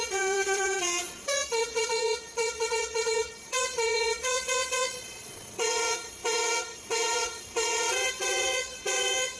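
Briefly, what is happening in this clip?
Telolet horn on a Mercedes-Benz Actros truck: a set of pitched air horns playing a tune note by note.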